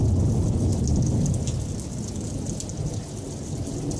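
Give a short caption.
Thunderstorm: rain falling with thunder.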